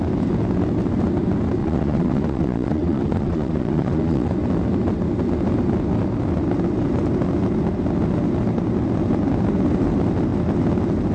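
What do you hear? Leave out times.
Boeing 737 jet engines at takeoff thrust, heard from inside the passenger cabin as a steady low drone with airflow noise, through the takeoff and initial climb.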